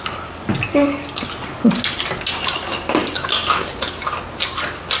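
Brittle dalgona sugar candy being snapped and handled on ceramic plates: a scattered run of small sharp clicks and cracks. A couple of brief voice sounds about one and two seconds in.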